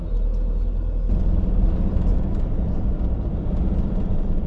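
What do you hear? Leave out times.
Motorhome driving on the road: a steady engine and road rumble.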